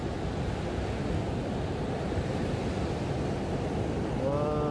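Steady wash of surf breaking on a sandy beach, with wind on the microphone. Near the end a person's voice gives a brief sound that rises and then falls in pitch.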